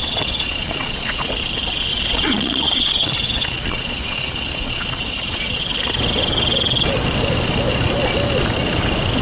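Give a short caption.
Night-time calls of chirping insects.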